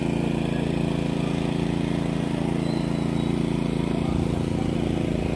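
An engine running steadily at one constant speed, with an unchanging droning hum.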